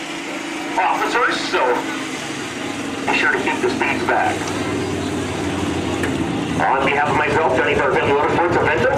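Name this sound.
race car engine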